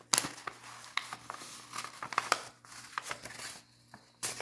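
Folded sheet of paper handled in the hands, crinkling and rustling with scattered crisp crackles and a brief louder rustle near the end.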